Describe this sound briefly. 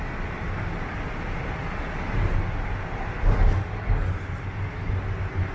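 Toronto Rocket subway train running between stations, heard from inside the car.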